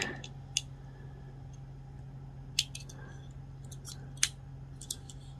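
A few faint, scattered clicks and taps, about five spread over several seconds, from a Hot Wheels die-cast toy car being handled and turned over in the fingers.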